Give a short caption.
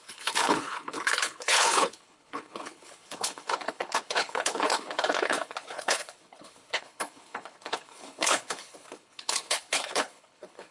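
A toy's cardboard and clear plastic packaging being opened by hand.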